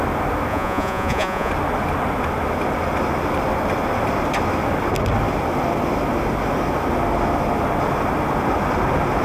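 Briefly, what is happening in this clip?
Steady road and engine noise of a car driving, heard from inside the cabin.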